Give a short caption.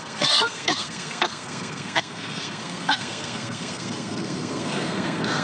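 A young woman crying, with short irregular sobs, sniffs and catches of breath.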